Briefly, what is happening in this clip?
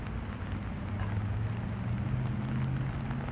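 Steady rain hiss with scattered drop ticks.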